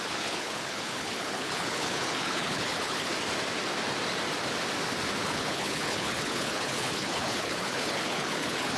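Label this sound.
wind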